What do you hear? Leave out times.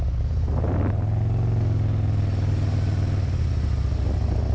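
Harley-Davidson touring motorcycle's V-twin engine running at low speed, heard close up from its rear luggage rack, its note rising and falling a little as the bike is ridden slowly through tight turns.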